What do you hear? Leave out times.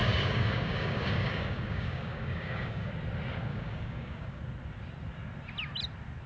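Boeing 777-200ER's twin jet engines at takeoff climb power as the airliner climbs away.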